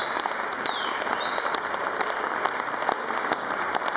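Audience applauding steadily at the end of a dance performance, with someone whistling twice in the first two seconds.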